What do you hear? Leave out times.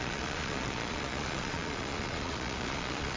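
Airbus A321neo's Pratt & Whitney geared turbofan jet engines running, a steady, loud rush of noise with a thin high whine on top that neither rises nor falls.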